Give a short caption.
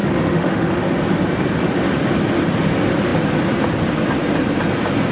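Long freight train of enclosed car-transport wagons rolling past: a steady, loud rumble of steel wheels on rails, with a faint high whine running through it.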